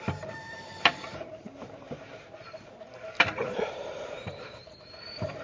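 Homemade grip exerciser made of iron-pipe handles on a 140-pound garage door spring, being worked by hand: two sharp clicks about two seconds apart, with faint squeaks in between.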